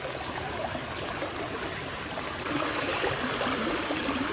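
Steady rushing of muddy floodwater from an overflowing mountain stream, getting a little louder about two and a half seconds in.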